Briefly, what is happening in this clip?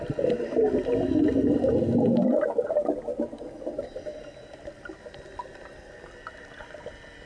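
Muffled underwater gurgling and bubbling of water around a submerged camera.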